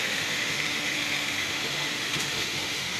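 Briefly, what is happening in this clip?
Model trains running on a Märklin metal-track layout.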